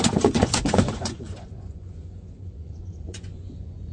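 Fishing rod and reel being handled: a rapid, irregular run of clicks and rattles for about a second and a half, then one more sharp click about three seconds in.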